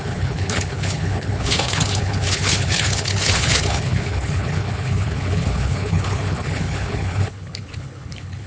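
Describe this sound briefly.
Plastic food packaging crinkling and crackling in bursts as a packaged ramen kit is handled: a clear plastic clamshell opened, a bag of fresh noodles handled and a soup-base sachet torn open.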